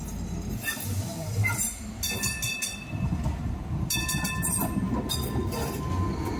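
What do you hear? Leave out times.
Hong Kong Light Rail train coming through a junction of points, sounding its warning gong in several bursts.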